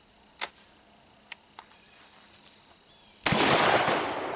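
A few light clicks as the Fed Arm SS12 single-shot break-open 12-gauge shotgun is loaded and snapped shut, then a single loud 12-gauge shotgun blast about three and a half seconds in that trails off over about a second. Crickets chirp faintly underneath.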